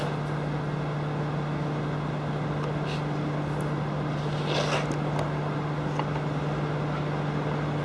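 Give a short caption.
A steady low hum runs throughout.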